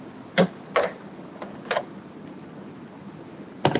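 Sharp hard-plastic clicks and knocks from a Dometic portable camping toilet being put back together: about half a second in, again shortly after, a pair around one and a half seconds in, and a quick double click near the end as the top section is pressed down onto the waste tank.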